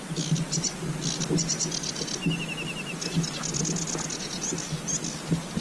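Small songbirds singing: quick high trills and chirps with a few short falling whistles, and a brief run of evenly spaced notes about two seconds in.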